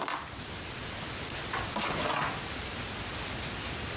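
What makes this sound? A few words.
scissors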